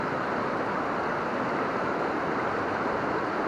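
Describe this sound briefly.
Shallow river babbling over rocks and stones in a steady, even rush of running water.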